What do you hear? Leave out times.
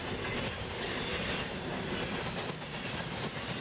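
Intermodal freight cars, flatcars carrying highway trailers and double-stack well cars, rolling past at close range: a loud, steady rumble of steel wheels on rail with irregular clacks as the trucks cross rail joints. Faint high wheel squeal comes and goes.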